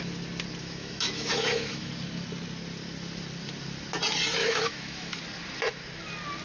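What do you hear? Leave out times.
Metal slotted spatula stirring and tossing green beans and pork in a metal wok over a steady sizzle.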